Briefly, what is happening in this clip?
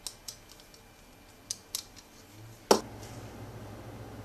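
Scattered light clicks and taps from the metal fittings of a small wooden flashlight as it is twisted and handled.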